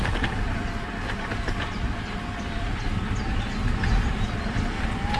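Mountain bike rolling on a gravel track: a steady low rumble of tyres and wind on the microphone, with small rattles and clicks. Over it runs a thin steady whine that rises in pitch near the end.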